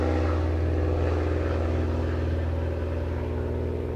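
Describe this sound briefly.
Britten-Norman BN-2 Islander's twin propeller engines at takeoff power.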